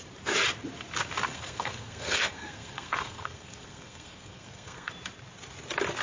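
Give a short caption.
Dry cement and dirt balls crushed and crumbled by hand, giving irregular gritty crunches and crackles.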